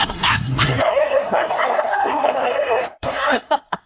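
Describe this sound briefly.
A dog yelping and whining in wavering cries.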